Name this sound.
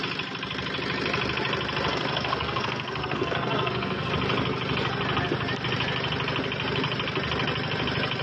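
concrete mixer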